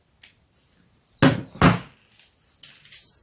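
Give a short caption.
Plastic cell holder of a dismantled Ryobi battery pack, loaded with lithium-ion cells, being handled, with knocks and clunks against the workbench.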